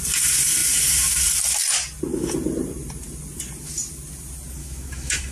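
A venetian blind being pulled up: its slats rattle and rustle for nearly two seconds, followed by a couple of short dull knocks. A steady low hum runs underneath throughout.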